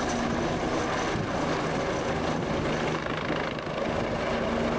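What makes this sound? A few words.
helicopter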